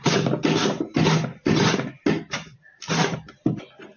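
A raw potato slid back and forth over the steel blade of a plastic mandoline slicer (chips cutter), each stroke a short scraping slice, about two a second.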